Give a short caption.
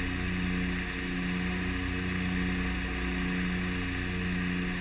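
The twin turboprop engines and propellers of a de Havilland Canada DHC-6 Twin Otter, heard from the cockpit, running steadily on final approach.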